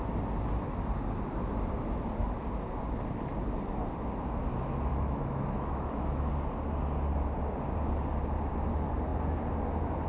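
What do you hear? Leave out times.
Steady city road-traffic noise with a low rumble that swells and fades.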